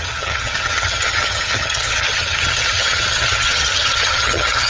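Pieces of rabbit sizzling in a frying pan: a steady frying hiss sprinkled with small crackles.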